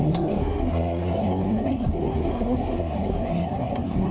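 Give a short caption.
Mitsubishi Galant VR-4's turbocharged four-cylinder engine, heard from inside the cabin while driven hard. The revs climb and drop over and over with gear changes and corners.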